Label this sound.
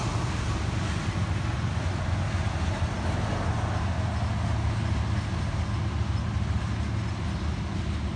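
freight train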